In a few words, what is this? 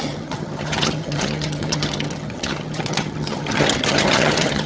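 plastic bag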